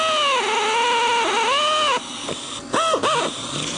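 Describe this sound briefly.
Electric drill whining as it redrills the oil-feed hole through a piston's gudgeon-pin boss into the bush, its pitch dipping as the bit bites.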